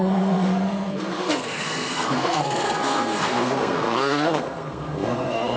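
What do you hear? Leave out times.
Volkswagen Polo R WRC's turbocharged four-cylinder engine revving hard, its pitch climbing and falling again and again with throttle and gear changes.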